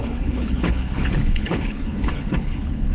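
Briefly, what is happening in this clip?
Mercedes T1N Sprinter van heard from inside the cabin, jolting over a rough, rutted dirt road: a steady low engine and road rumble with irregular knocks and rattles as the suspension and body take the bumps.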